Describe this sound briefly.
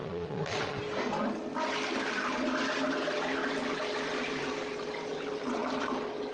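Tank toilet flushed by its handle.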